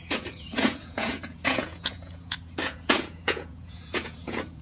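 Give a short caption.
Metal tongs clicking against charcoal briquettes as the coals are picked up and set down one at a time: a string of sharp, irregular clicks and clinks.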